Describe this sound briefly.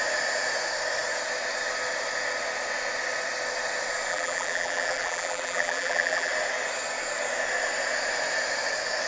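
Small handheld dryer running steadily, a constant blowing hiss with a steady whine in it.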